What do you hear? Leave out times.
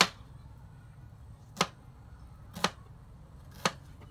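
Kitchen knife slicing a red onion on a plastic cutting board.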